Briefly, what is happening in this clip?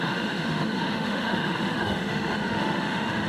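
A hand-held gas torch fed from a small gas canister, burning with a steady, even hiss as its flame heats a copper tube being brazed onto a refrigerator compressor's charging stub.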